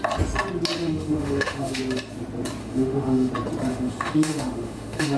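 Metal spoon scraping and knocking against a nonstick frying pan as fried rice is stirred and scooped out onto a plate, in a string of irregular clinks and scrapes.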